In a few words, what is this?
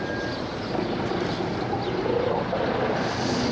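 vehicle engine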